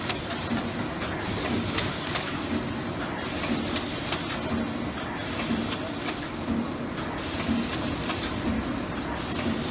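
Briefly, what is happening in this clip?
Wipes packaging machine with a roll-fed label applicator running: a steady mechanical hum that pulses with a regular cycling beat, with constant light clicking and clatter from the moving parts.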